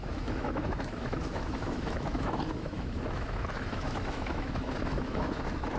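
Mountain bike ridden fast down a rocky trail: steady wind rushing over the microphone, with tyres on loose rock and many small knocks and rattles from the bike over the bumps.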